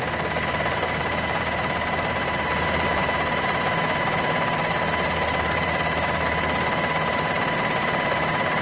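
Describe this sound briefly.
Steady helicopter rotor and turbine noise heard from aboard an aircraft in flight: a deep rumble that swells and eases slowly, under a thin steady high whine.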